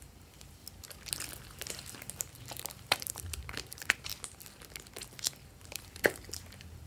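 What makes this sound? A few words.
slime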